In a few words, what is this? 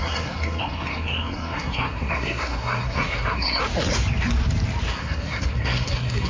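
dog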